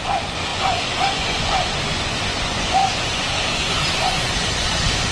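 GWR Manor-class 4-6-0 steam locomotive 7828 drifting into a station with its train: a low rumble of wheels and a hiss of steam that grows toward the end. Short squeaks come several times a second at first, then only now and then.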